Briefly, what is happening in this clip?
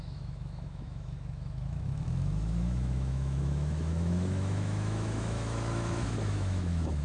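Subaru Impreza WRX STi's turbocharged flat-four engine, heard at the tailpipe.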